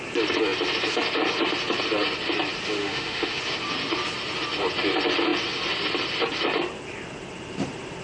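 Railroad two-way radio transmission heard through a scanner: a choppy, garbled voice that cuts in abruptly just after the start and cuts off about six seconds later, over steady receiver hiss.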